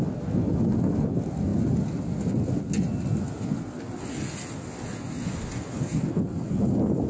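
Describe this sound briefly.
Strong wind buffeting the microphone: a low, gusty rumble that swells and eases several times.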